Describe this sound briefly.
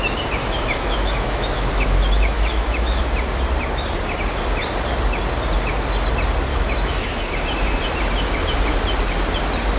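Steady outdoor ambience: an even hiss over a low rumble, with faint, scattered short chirps and ticks from small creatures.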